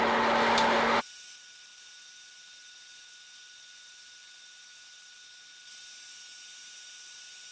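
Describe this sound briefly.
Hot-air popcorn popper roasting coffee beans: its blower fan and motor run with a steady rushing noise and a low hum.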